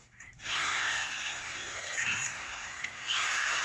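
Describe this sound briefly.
Yellow cordless drill run in bursts against a metal door frame.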